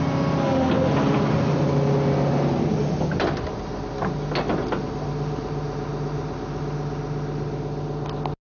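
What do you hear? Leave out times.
Excavator's diesel engine running steadily, its pitch shifting as the hydraulics work the boom and bucket. Several sharp knocks and scrapes come through as the bucket works the ground.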